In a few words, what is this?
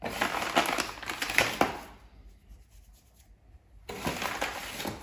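dough handling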